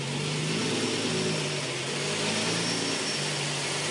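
Car engine idling, with its electric radiator cooling fans cutting in near the start and running as a steady rush over the engine hum: the coolant has reached the fans' switch-on temperature of about 189 degrees.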